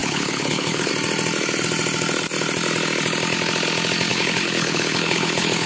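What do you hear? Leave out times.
Stihl two-stroke chainsaw running and cutting into the base of a standing tree trunk.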